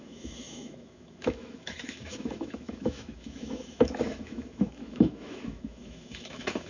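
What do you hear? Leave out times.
Scattered small clicks and taps of food being handled and cut at a wooden table: a knife working through a soft snack cake and knocking lightly on the tabletop.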